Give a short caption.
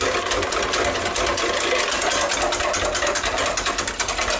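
Wire whisk beating an egg, milk and sugar batter in a stainless steel bowl.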